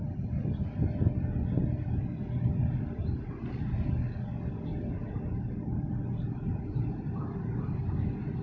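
Wind buffeting the microphone as a low, uneven rumble. Under it runs a faint steady engine hum from the tug and container ship passing offshore.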